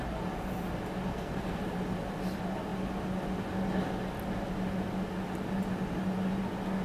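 Meitetsu 3700 series electric train running at about 70 km/h, heard inside the passenger car: a steady running rumble with a steady low hum, while the train gently picks up speed.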